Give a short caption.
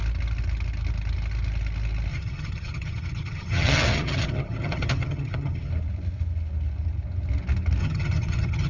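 Chevrolet Camaro SS's 6.2-litre V8 idling with a deep, steady exhaust note through quad tailpipes.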